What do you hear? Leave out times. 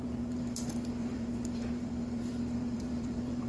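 A steady, even machine hum.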